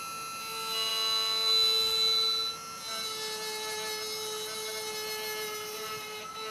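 Handheld electric engraving pen running with a steady high-pitched whine as its tip is drawn along a line in glass. It gets louder and harsher from about a second in until nearly three seconds in, then settles back to a steady whine.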